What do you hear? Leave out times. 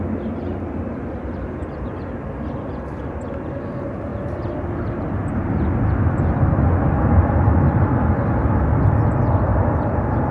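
Boeing 777-200's twin turbofan engines at takeoff thrust.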